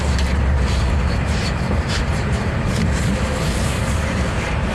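A Cadillac's exhaust tip and tailpipe being handled by gloved hands, giving a few sharp metallic knocks (one at the start, then two about two and three seconds in) over a steady low rumble.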